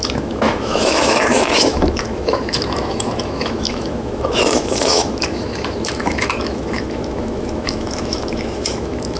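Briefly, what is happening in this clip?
Close-miked eating sounds: a person chewing and biting with small wet clicks, broken by several louder crunchy bursts.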